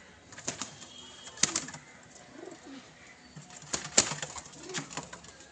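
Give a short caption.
A rock pigeon and a collared dove pecking grain off a wooden tabletop: a few sharp taps of beaks on the wood, with soft low coos in between.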